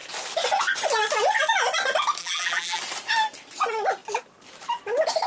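High-pitched women's voices and laughter, with the crinkle of a plastic snack packet being handled and opened.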